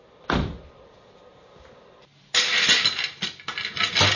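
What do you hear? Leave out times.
Repeated short runs of a cordless impact wrench undoing bolts under the car during rear subframe and differential removal, between clanks and knocks of tools and metal parts.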